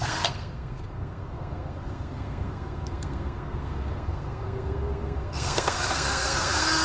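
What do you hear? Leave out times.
INGCO 20V cordless drill-driver running, with a few short clicks as the bit is fitted in the chuck.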